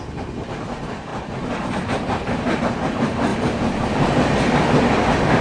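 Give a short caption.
Mandovi Express LHB passenger coaches running along the track, a steady rumble of wheels on rails heard from an open coach door.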